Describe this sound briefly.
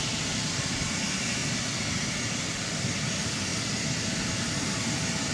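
Twin turbofan engines of a J-Air Embraer E-Jet regional jet running as it taxis: a steady jet rumble, with a faint whine fading in and out, growing gradually louder as the aircraft comes nearer.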